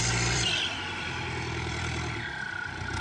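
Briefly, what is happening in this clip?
Turbocharged Powertrac tractor's diesel engine running steadily under load while pulling a disc harrow through dry soil.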